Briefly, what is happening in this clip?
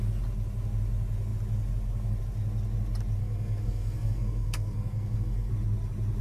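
1972 Plymouth Duster's 318 V8 running steadily at low speed, heard from inside the cabin.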